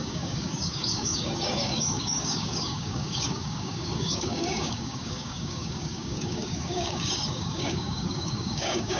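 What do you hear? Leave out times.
Radio-controlled Redcat Gen7 rock crawler clambering over boulders.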